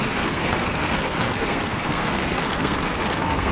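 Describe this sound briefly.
Heavy truck's diesel engine and tyres passing close, a steady, loud noise with no pauses.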